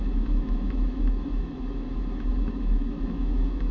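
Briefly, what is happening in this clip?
Steady low rumble of air rushing past the cockpit of a G103 Twin Astir glider on aerotow, with a few faint ticks.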